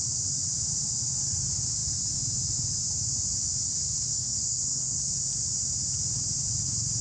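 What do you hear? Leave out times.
A loud, steady, high-pitched chorus of insects droning without a break, with a low rumble underneath.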